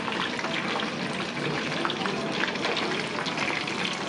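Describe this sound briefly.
Breaded kushikatsu skewers deep-frying in a tabletop fryer pot: hot oil sizzling and crackling steadily.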